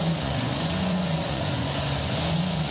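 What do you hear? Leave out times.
John Deere 4020's six-cylinder engine running flat out while pulling a weight-transfer sled.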